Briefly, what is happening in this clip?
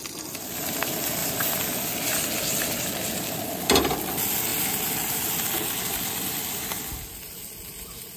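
Whole trout frying in a pan on a camp stove.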